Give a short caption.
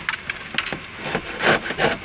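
Crusty baguette being sliced with a knife on a wooden cutting board.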